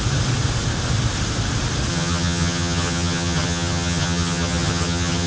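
Waterfall pouring into a river pool, a steady rush of falling and churning water with a deep rumble underneath.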